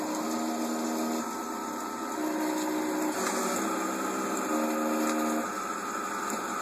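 Stepper motors of a custom clay 3D printer whining at steady pitches that jump to a new pitch every second or so as the print head changes direction and speed, over a steady mechanical hum.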